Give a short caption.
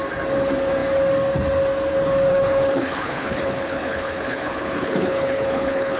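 Vacuum cleaner motor running steadily, a constant whine over a rushing air noise.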